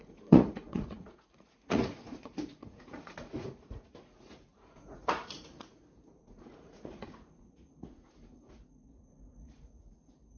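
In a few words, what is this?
footsteps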